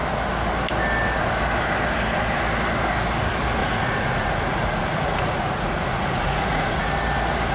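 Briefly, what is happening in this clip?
Insects chirping in the grass in pulses that come and go, over the low, steady drone of a DR1A diesel multiple unit's engine as the train approaches from a distance.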